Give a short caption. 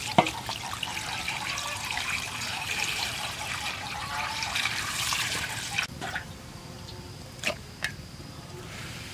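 Chickens clucking in the background.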